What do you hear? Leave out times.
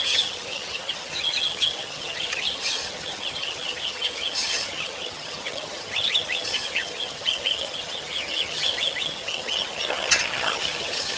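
Many birds chirping and calling over one another in a dense, continuous chorus of short, high calls, with a faint steady hum underneath.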